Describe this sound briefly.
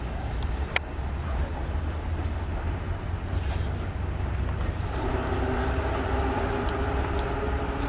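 Soviet ER1 electric multiple unit, built in 1962, running along the line: a steady low rumble of its running gear on the rails.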